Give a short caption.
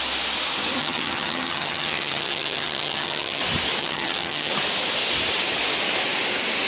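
Waterfall cascading over boulders: a steady rush of water.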